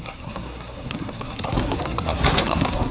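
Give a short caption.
Wind rumbling on the microphone of a camera mounted on a moving bike, mixed with tyre and road noise.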